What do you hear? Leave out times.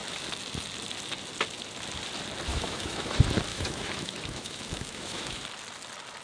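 Rain pattering steadily on a tent, with scattered sharp drop taps.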